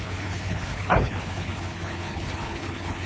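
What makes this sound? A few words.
pickup truck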